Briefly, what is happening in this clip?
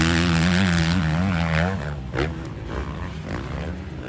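Motocross bikes racing on a dirt track, their engines revving up and dropping off again and again as riders shift through the gears and brake for corners.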